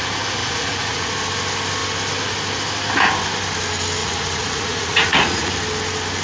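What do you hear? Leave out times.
Hitachi EX200 excavator's diesel engine running steadily, with a few sharp knocks.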